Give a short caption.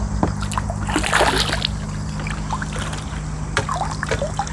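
Water splashing and sloshing in short bursts as a hooked crucian carp is brought to the surface and landed.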